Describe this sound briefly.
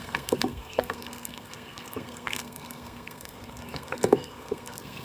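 Ladle stirring macaroni soup in a metal pot: irregular clinks and soft liquid sloshes, over a faint steady low hum.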